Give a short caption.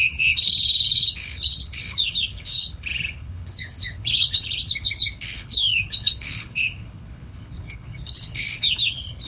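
Springtime songbird chorus.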